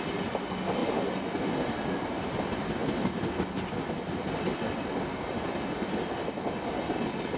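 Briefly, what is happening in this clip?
Indian Railways express passenger coaches running steadily past on the adjacent track, the noise of wheels on rail continuing throughout.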